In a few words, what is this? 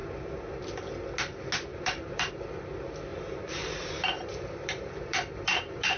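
hammer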